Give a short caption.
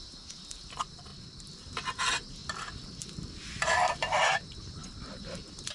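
Metal spoon scraping and clinking in a metal mess tin a few times while eating, with a steady high hum and scattered small crackles from the campfire.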